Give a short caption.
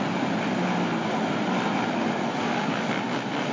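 A field of 125cc winged micro sprint cars running on a dirt oval, many engine notes overlapping and sliding up and down in pitch as the cars pass.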